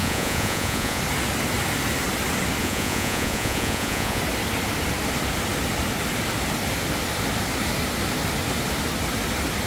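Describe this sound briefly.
Small waterfall pouring over rock into a narrow canyon.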